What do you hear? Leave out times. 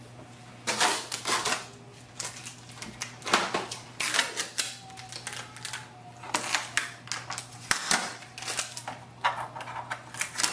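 Protective tape being peeled and red packing pieces pulled off a new inkjet printer's plastic casing: irregular clusters of sharp clicks, crackles and plastic knocks, over a faint steady low hum.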